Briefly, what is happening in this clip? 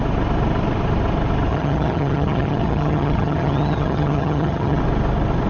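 John Deere 7250R tractor's six-cylinder diesel running steadily under load while pulling a Claas Rollant 375 RC round baler through a hay windrow, the baler's pickup and chamber working along with it.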